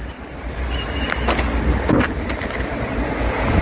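Rear door latch of a 2021 Mitsubishi Pajero clicking once as the door is opened about two seconds in, with a fainter click just before, over a steady low background rumble.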